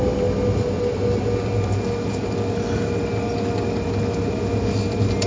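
Jet airliner cabin noise while taxiing after landing: a steady low rumble from the engines and rolling gear, with a steady engine whine over it. A few light clicks sound near the end.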